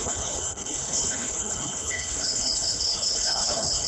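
Night insects chirping in even, rapid pulses: a very high-pitched chirp repeats steadily throughout, and from about halfway a second, faster and lower chirping joins in.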